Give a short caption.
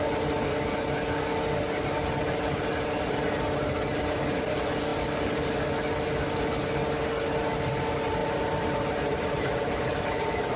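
GSF40 wet concrete reclaimer running: a steady machine drone with a constant hum, over the hiss of water jets spraying onto the gravel screen.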